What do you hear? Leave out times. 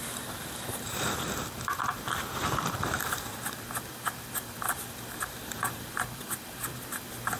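Handling noise of a .22 pump rifle being taken apart with a screwdriver: scattered light clicks, taps and scrapes of metal parts and the tool.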